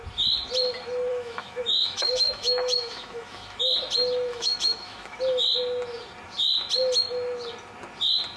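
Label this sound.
songbird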